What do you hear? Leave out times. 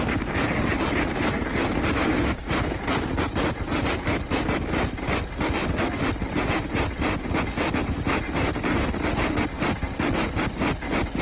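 Lifted Jeep Wrangler's engine running as it creeps over frozen snow crust, with a rapid, irregular crackling throughout.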